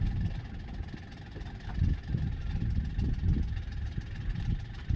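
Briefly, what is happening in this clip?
A sailboat's auxiliary engine running steadily, with wind buffeting the microphone in low gusts.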